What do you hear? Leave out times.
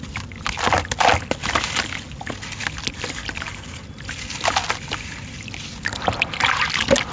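A wet sand-and-cement ball being crumbled by hand in a basin of water: irregular crunching of the gritty mix with sloshing and dribbling water.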